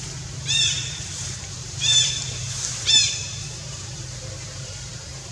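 Three short, high-pitched animal calls, each rising then falling in pitch, about a second apart, over a steady low hum.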